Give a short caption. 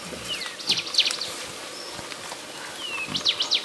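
Wild birds calling with quick, high, sweeping chirps.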